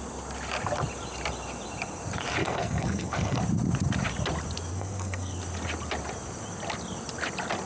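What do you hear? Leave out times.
Puppies paddling and pawing in a shallow plastic tub of water, giving scattered splashes and knocks, over a steady high insect drone.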